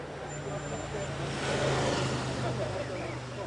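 A car engine running as a car passes close by, swelling to its loudest about halfway through and then easing off.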